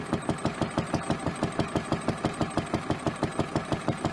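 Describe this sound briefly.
1945 Lister D single-cylinder petrol stationary engine running steadily with an even, rapid firing beat, driving its dynamo to light vintage lamps.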